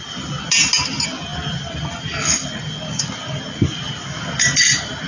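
Metal spoon clinking and scraping against a cut-glass bowl and a steel tin as nigella seeds are scooped out and tipped in: a few short clusters of clinks, the loudest near the end.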